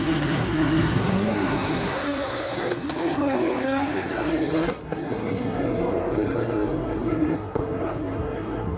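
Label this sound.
race car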